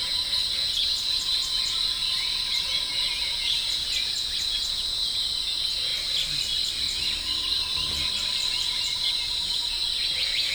種瓜路4-2號, TaoMi Li, Puli Township - Early morning
Birdsong, Chicken sounds, Frogs chirping, Early morning